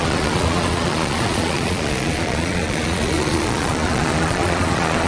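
White-water rapids rushing through a narrow rock gorge: a loud, steady rush of water.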